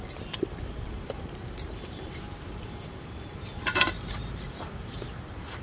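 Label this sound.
cooking pot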